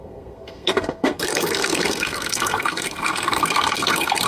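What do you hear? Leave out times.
Liquid from an opened can of green beans being poured off into a stainless steel sink.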